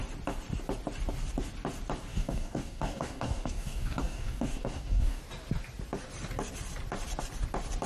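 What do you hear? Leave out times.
Writing on a classroom board.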